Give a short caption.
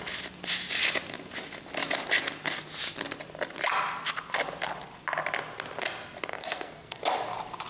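Hollow plastic surprise egg handled in the fingers: scattered sharp clicks and taps of plastic, with light rustling between them.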